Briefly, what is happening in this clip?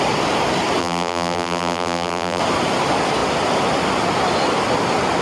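Steady rush of a mountain river running over rocks in shallow rapids.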